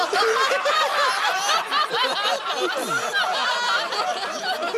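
A crowd laughing, many voices overlapping at once.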